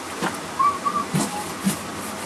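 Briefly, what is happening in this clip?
Light knocks and rustles of cardboard figure boxes being handled, set down and picked up.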